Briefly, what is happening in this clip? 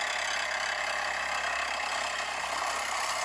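Base-model brushed Hart cordless reciprocating saw cutting through an old, badly rusted exhaust pipe, running steadily with the blade rasping through the metal.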